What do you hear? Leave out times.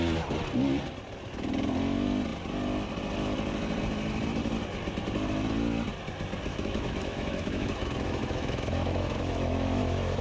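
Husqvarna TE300i two-stroke single-cylinder enduro engine being ridden, its revs rising and falling constantly with the throttle, over wind rush on the microphone. The engine is running smoothly with its idle freshly adjusted.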